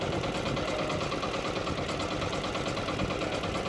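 Small boat engine idling steadily with a fast, even chugging beat.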